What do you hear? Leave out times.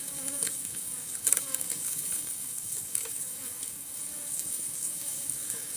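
Steady high-pitched chorus of insects.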